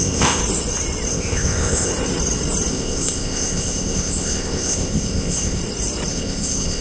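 Crickets chirping steadily in the background, a continuous high pulsing trill, over a low steady hum; a faint click a little under half a second in.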